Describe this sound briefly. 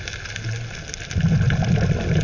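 Scuba diver's exhaled bubbles from the regulator, heard underwater.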